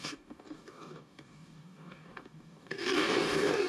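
A few faint plastic handling clicks. About three seconds in comes a scrape of hard plastic lasting a little over a second, as the tamper seal on the latch of a black plastic pistol case is broken.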